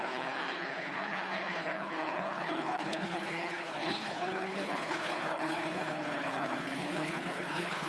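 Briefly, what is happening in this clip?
Several 250-class crosskart engines racing, their overlapping high revs rising and falling as the karts accelerate, shift and brake through the corners.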